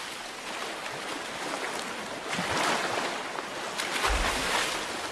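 Sea water rushing and splashing around a surfacing humpback whale as it lifts its tail flukes and goes under, with a louder splash and a low thud about four seconds in.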